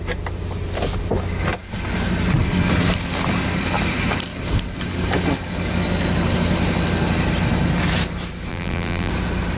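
Steady low hum inside a car cabin, overlaid by scattered clicks, knocks and rustles from a handheld camera moving over the seats.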